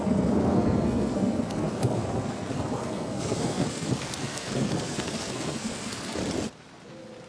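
Heavy rain in a thunderstorm, a loud, steady downpour with a deep rumble of thunder underneath. It cuts off suddenly about six and a half seconds in, leaving only a much quieter sound.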